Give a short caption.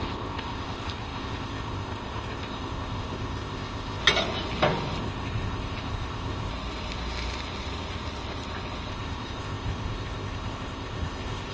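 Vegetables and sauce sizzling steadily in a wok, with a few sharp clicks of the spatula striking the pan.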